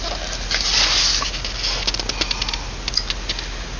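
Paper pages of a hardcover book being turned and handled, rustling, with a run of small clicks and one sharper tick a little after three seconds in.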